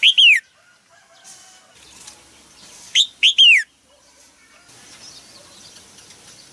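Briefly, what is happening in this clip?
Red-whiskered bulbul calling.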